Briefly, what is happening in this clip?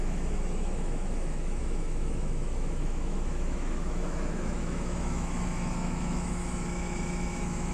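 Ship's air-conditioning plant machinery running: a steady, loud drone with a constant low hum and no pauses.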